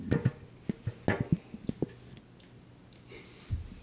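A run of sharp knocks and taps, the loudest a little over a second in, then a few softer taps near the end: an action camera being handled and shifted about on a bathroom counter.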